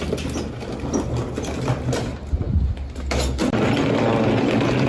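Plastic wheels of a child's ride-on toy tractor rattling and grinding over rough asphalt, growing louder about two-thirds of the way in.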